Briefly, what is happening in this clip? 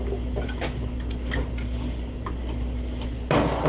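Scattered light clicks and taps of things being handled on a kitchen counter.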